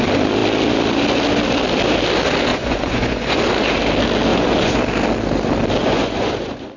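Wind buffeting the microphone over a BMW R1100GS boxer-twin engine running as the motorcycle rides along a dirt track; the wind noise is the louder part. The sound cuts off suddenly near the end.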